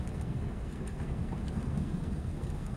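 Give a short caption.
Steady low rumble of a car's engine and tyres on a gravel road, heard from inside the cabin.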